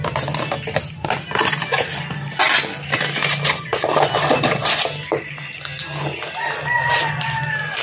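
Cardboard and paper packaging rustling and crinkling, with sharp clicks and taps, as a smartphone box is opened and the plastic-wrapped phone is lifted out. Near the end a drawn-out call rises then falls behind the handling.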